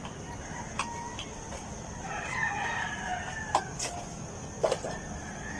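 A rooster crowing: one long call about two seconds in, with another starting near the end. A few sharp clicks and taps come from the packaging being handled.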